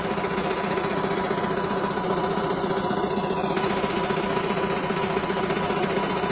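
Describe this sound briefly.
CNY E900 computerised embroidery machine stitching a design, the needle working steadily as the hoop carries the fabric under it.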